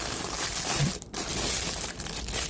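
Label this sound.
plastic wrap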